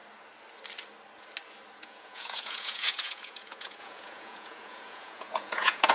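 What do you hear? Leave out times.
Parchment paper rustling and crinkling as sheets are slipped between food slices on a wooden board, with light taps and clicks.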